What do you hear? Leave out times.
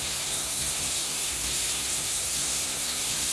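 Heavy rain falling steadily on a paved street, an even hiss.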